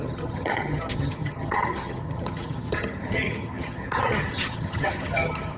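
Pickleball paddles hitting the plastic ball back and forth in a rally: four sharp pops, roughly a second apart.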